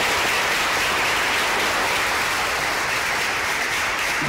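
Large audience applauding, a loud and steady clapping.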